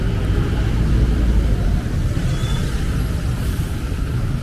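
Busy street traffic: vehicle engines running with a steady low rumble, heaviest in the first two seconds, as a bus passes close by.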